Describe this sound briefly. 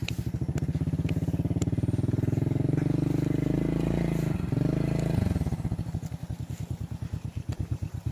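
A small engine running throughout with a fast, even pulse.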